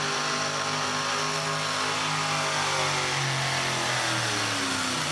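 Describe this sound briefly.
Modified Chevrolet S-10 pulling truck's engine at full throttle, hauling a weight-transfer sled.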